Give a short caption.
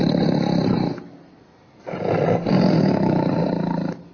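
Recorded tiger roars.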